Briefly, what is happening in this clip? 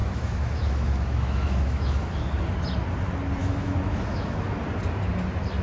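City street ambience.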